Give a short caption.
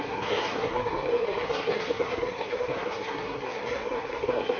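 A London Underground 1973 stock Piccadilly line train running, heard from inside the carriage.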